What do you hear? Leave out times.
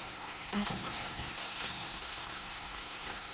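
Breaded chicken pieces deep-frying in hot oil, a steady sizzle, as the golden-brown pieces are lifted out. A few clicks of a metal mesh strainer and spoon against the pot.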